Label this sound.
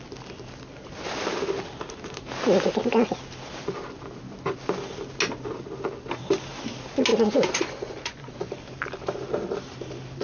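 handling noise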